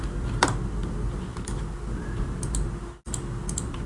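Scattered computer keyboard keystrokes and mouse clicks, the sharpest about half a second in, over a low steady hum.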